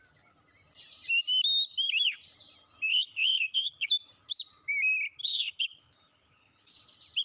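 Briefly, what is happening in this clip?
Oriental magpie-robin singing loud, varied whistled phrases of rising and falling notes in bursts with short pauses. A few harsh, scratchy notes come in among them.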